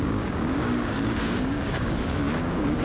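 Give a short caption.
Motocross bike engine heard close up from the rider's helmet camera, its revs rising and falling again and again as the throttle is opened and backed off through the turns.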